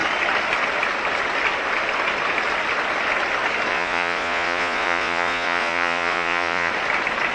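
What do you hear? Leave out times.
Tennis crowd applauding, a dense, steady clapping that keeps up without a break.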